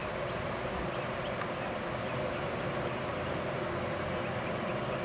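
Streamlined stainless-steel passenger lounge car rolling slowly past on the rails: a steady noise of wheels and running gear, with faint light ticks over it.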